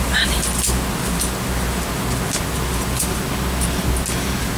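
Soft rustling of a thin fabric scarf being unwound from the neck, with a few faint light ticks scattered through it, over a steady low hum.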